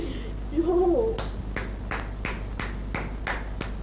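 A run of sharp hand claps, about three a second, starting a little over a second in.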